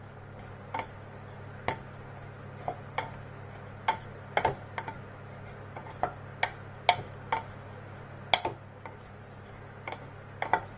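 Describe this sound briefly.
Wooden spatula knocking and scraping against a clay cooking pot while stirring chopped onions: a string of irregular sharp knocks, some in quick pairs, over a steady low hum.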